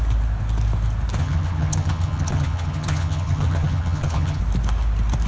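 Hoofbeats of an American Saddlebred gelding moving around a sand arena under a rider: a run of light, irregular clicks over a steady low rumble.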